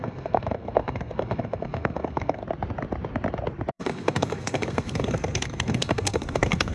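Hoofbeats of a horse galloping on sand, a rapid stream of dull thuds. It breaks off for an instant about three and a half seconds in, then another horse's hoofbeats on sand carry on.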